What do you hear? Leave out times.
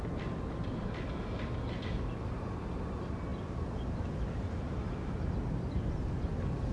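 Outdoor ambience: a steady low rumble.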